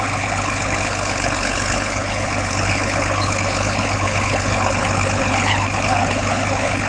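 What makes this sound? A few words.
bulldozer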